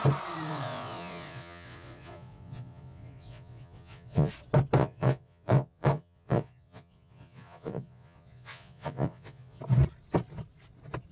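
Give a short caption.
A hammer strikes a chisel into wood in a quick run of sharp knocks.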